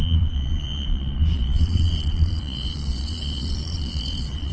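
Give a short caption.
Grass insects chirring at night.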